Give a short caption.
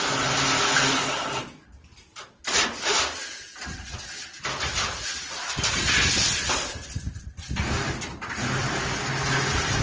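Automatic steel-bar bending machine running: a steady hum under a loud, noisy mechanical rush.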